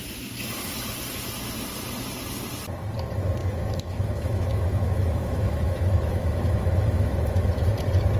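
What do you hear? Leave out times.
Drops of thin besan (gram flour) batter sizzling steadily as they fry in hot vegetable oil, making mihidana.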